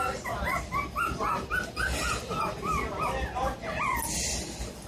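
Young Havamaltzu puppies whimpering: a quick string of short, high-pitched cries, about three a second, trailing off near the end.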